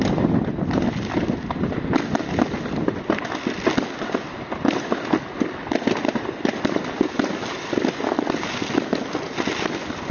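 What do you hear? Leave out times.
Fireworks and firecrackers going off in a dense, unbroken series of bangs and crackles.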